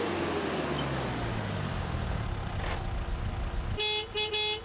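An SUV's engine running low as it rolls to a stop on a dirt drive, then two short horn beeps near the end.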